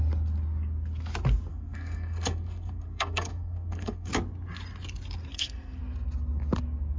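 Keys on a ring jangling, with a handful of sharp clicks, as the ignition key of a 1993 Toyota Camry is worked in the switch. There is no cranking: the car won't start, which the owner suspects is a dead battery.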